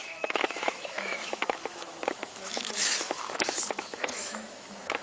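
Close scuffling and rustling as a child struggles over a pile of leaves on gritty pavement: scattered clicks and scrapes, with a short louder rustle about two and a half seconds in.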